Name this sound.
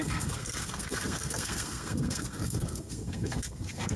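wind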